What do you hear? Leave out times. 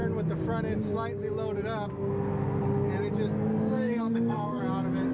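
Ferrari 488 Pista's twin-turbo V8 running hard at high revs on a fast lap, its pitch easing and rising a little with throttle and corners, over steady road and tyre noise.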